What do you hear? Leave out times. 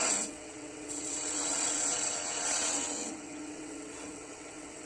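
Wood lathe motor running with a steady hum while a hand-held turning tool scrapes and cuts the spinning wood in loud passes.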